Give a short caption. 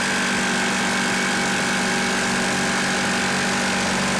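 Ryobi cordless jigsaw running at a steady speed, its blade cutting lengthwise along a wooden board in one continuous cut.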